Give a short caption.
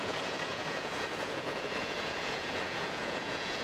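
Freight train cars, mostly covered hoppers, rolling past at speed: a steady rumble of steel wheels on rail with clicking as the wheels cross rail joints.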